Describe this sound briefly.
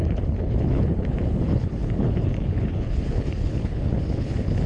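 Wind buffeting a GoPro's microphone as a mountain bike speeds down a dirt forest trail, mixed with tyre rumble over packed earth and fallen leaves.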